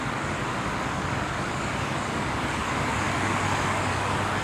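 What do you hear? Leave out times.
Road traffic on a busy city street: a steady wash of cars driving past.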